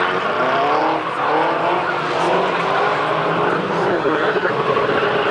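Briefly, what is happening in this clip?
Drift cars, a BMW E30 and a Nissan, revving hard through a tandem run, the engine pitch rising and falling again and again as the tyres squeal and skid through the slides.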